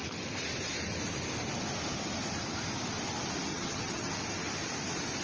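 Ocean surf washing up a sandy beach: a steady rush of breaking waves and backwash that swells slightly about half a second in.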